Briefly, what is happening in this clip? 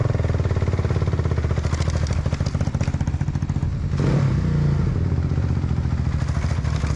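Suzuki RM-Z450 supermoto's single-cylinder four-stroke engine running through an Akrapovic exhaust, revved up and let fall back several times while the bike stays in place. A few sharp clicks come in between the revs.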